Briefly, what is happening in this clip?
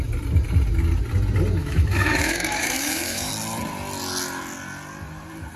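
Car engine running hard.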